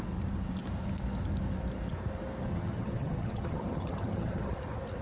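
Wood fire crackling, with scattered sharp pops from the burning logs and embers. A faint, steady, high pulsing trill runs behind it.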